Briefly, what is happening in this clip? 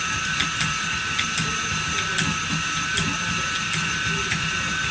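Phoenix electric spinning wheel (motor spinner) running at a slow, steady speed, its motor and whirling flyer giving a steady whir with several high tones, with irregular light clicks as short-staple cotton is spun onto it.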